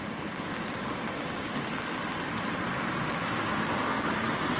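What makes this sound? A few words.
ship wash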